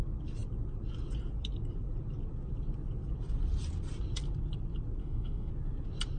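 A woman chewing a mouthful of burger, with a few sharp mouth clicks, over the steady low rumble inside a car.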